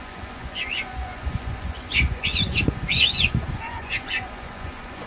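Macaques giving a run of short, high-pitched squeals, bunched between about one and a half and three and a half seconds in, over a low rumble.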